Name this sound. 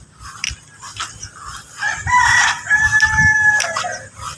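rooster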